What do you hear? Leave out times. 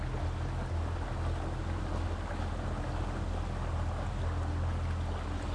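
A Crestliner boat's outboard motor running at a steady speed, an even low drone, with water rushing along the hull.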